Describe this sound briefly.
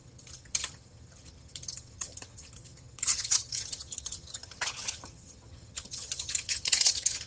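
Plastic wrapping on a candy-filled surprise egg crinkling and tearing as it is pulled off by hand, with scattered clicks.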